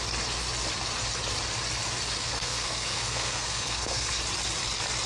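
Breadcrumb-coated dhub pieces, straight from the freezer, deep-frying in hot oil: a steady sizzle with scattered small crackles.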